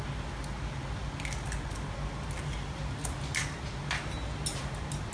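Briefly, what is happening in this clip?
Eggs being cracked on a bowl with a few separate sharp taps.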